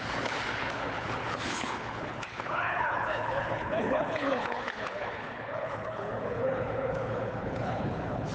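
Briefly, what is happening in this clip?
Ice hockey play: skate blades scraping across the ice and several sharp clacks of sticks and puck, with players' indistinct voices.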